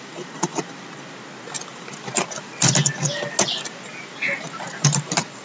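Computer keyboard being typed on: irregular keystroke clicks, with the loudest keystroke a little over two and a half seconds in.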